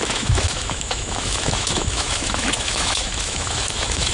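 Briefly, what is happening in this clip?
Footsteps through dense brush: leaves and twigs rustling and crackling underfoot and against the legs, with scattered snaps, as people walk slowly through undergrowth.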